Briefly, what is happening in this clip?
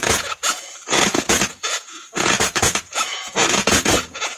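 Threaded plastic PVC fitting being screwed into a steel sump pump's discharge port.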